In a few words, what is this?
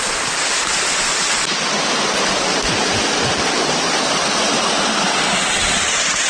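stream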